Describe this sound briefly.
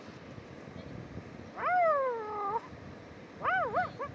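German Shepherd whining and yelping while swimming.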